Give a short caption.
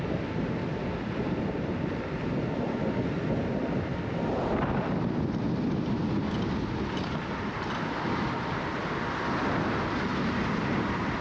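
Kaabo Wolf King GT electric scooter ridden at speed: steady wind rush over the microphone and tyre noise, with a thin whine from the hub motors that drifts slightly in pitch.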